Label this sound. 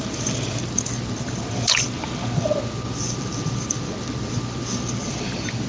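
sipping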